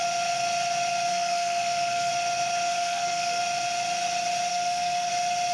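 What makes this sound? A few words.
electric motor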